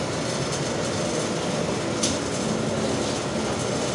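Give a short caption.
Steady hum of a fast-food restaurant's counter and kitchen area.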